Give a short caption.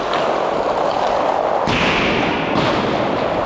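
Hockey skates running steadily over a plastic tile rink floor.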